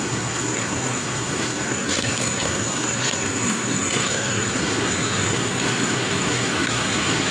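Footsteps crunching through dry leaf litter and twigs: a cluster of crackles about one and a half seconds in and a few single snaps later, over steady noise and a steady high-pitched tone.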